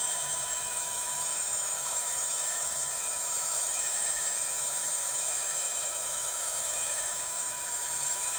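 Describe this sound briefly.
Leaf 60V 3000W direct-drive brushless hub motor spinning its rear wheel with no load at speed, giving a steady electric whine made of several high tones that hold their pitch.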